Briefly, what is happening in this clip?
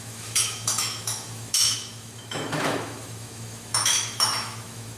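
Metal utensil clinking, knocking and scraping against an aluminium cooking pot while stirring frying aromatics, in irregular strikes, some of them ringing briefly.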